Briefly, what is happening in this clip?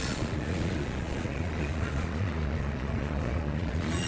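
Freight train's tank cars and covered hoppers rolling past slowly, a steady low rumble of steel wheels on rail.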